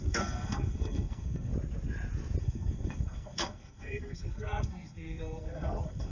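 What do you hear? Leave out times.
Sharp knocks and clicks of a landing net and its handle being handled against an aluminium boat's rail while a fish is unhooked, about four loud strikes with lighter clatter between, over a low rumble.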